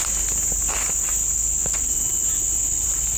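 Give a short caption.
Insects droning in one steady high-pitched note, with scattered rustles and light crunches of footsteps moving through dry undergrowth.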